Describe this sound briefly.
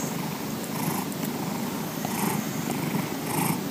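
Domestic cat purring close to the microphone: a faint, steady, low purr that pulses in an even rhythm throughout.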